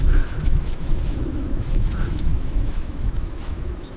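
Wind buffeting the camera-mounted microphone: a loud, unsteady low rumble.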